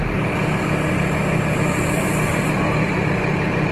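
The engine of a truck-mounted crane running steadily, a low, even hum.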